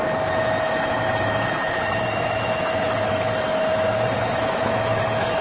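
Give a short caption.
Helicopter in flight heard from inside the cockpit: loud steady engine and rotor noise with a high whine and an even low pulsing from the rotor.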